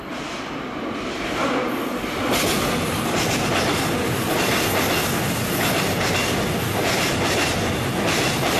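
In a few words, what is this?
subway train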